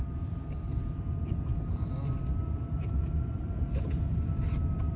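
Road and tyre rumble inside the cabin of a moving Tesla Cybertruck, with a faint high whine that rises a little and then falls away.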